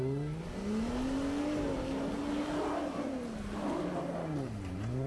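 Lifted Jeep Wrangler's engine revving under load while climbing a rocky, muddy off-road trail. The pitch rises over the first second or two, holds, drops back about five seconds in, then rises again near the end.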